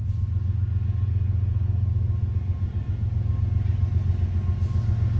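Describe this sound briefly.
Diesel freight locomotive running loud as the train comes by.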